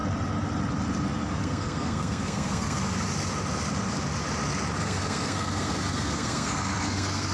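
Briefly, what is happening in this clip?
Boat engine running steadily with a low, even drone that slowly fades.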